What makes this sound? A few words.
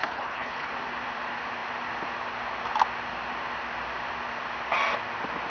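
room tone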